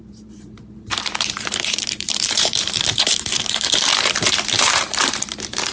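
A foil trading-card pack being torn open by hand, its wrapper crinkling and crackling. It starts about a second in and runs densely for about five seconds.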